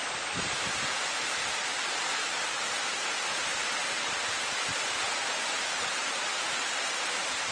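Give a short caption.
Tall waterfall pouring into a rock pool: a steady, even rush of falling water that holds the same level throughout.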